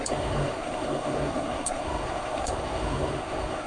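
A few faint computer mouse clicks over a steady low hum: a quick double click near the start, then single clicks about two and three seconds in.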